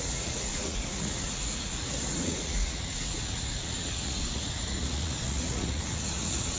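Foam gun on a garden hose spraying car-shampoo foam onto a car: a steady hiss of water and foam.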